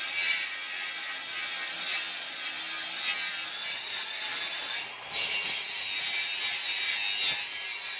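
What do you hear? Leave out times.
Cordless angle grinder working a welded corner of steel angle iron, a steady high grinding hiss.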